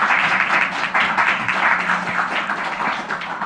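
Audience applauding, starting suddenly and slowly dying away.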